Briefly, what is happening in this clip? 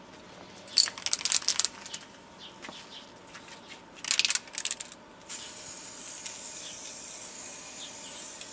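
Aerosol spray-paint can spraying.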